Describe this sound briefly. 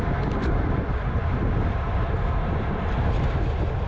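Wind rushing over the microphone of a racing bicycle's camera at race speed, a steady heavy rumble, with a steady whir from the moving bike over it.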